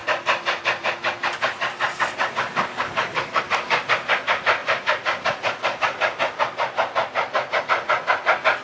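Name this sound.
steam locomotive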